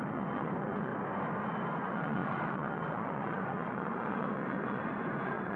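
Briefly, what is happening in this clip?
Aircraft engine noise on a film soundtrack.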